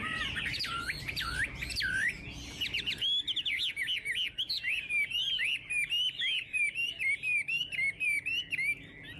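Chinese hwamei singing: loud, slurred swooping whistles for the first three seconds, then a fast run of short repeated notes to near the end.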